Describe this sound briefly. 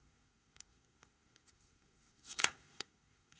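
Soft modelling clay being pulled out of its clear plastic heart-shaped case and stretched by hand: irregular sticky clicks and crackles, with a few sharper snaps of the plastic shell.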